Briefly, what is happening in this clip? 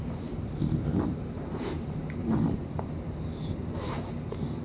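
English bulldog chewing on a chew toy: irregular gnawing clicks over its heavy breathing.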